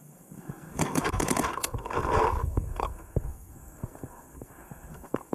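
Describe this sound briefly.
Paintball marker firing two quick strings of shots.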